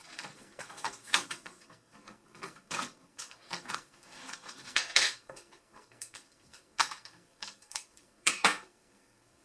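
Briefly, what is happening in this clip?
Irregular clicks, taps and plastic clatter from a Toshiba Satellite Pro A300 laptop being taken apart by hand: a small screwdriver and a plastic pry tool work on the plastic case, and parts are set down.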